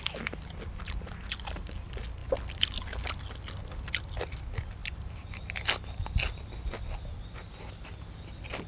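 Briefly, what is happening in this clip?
A person eating close to the microphone: biting and chewing food in irregular sharp clicks and bites, a few of them louder.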